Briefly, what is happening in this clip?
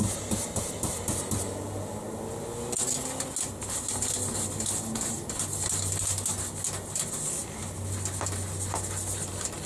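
Paintbrush scratching and dabbing as paint is worked into the riverbed of a model railway diorama.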